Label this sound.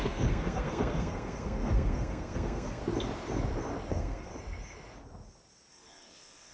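rumble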